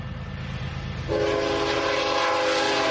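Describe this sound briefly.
BNSF freight train's GE diesel locomotives blowing their air horn.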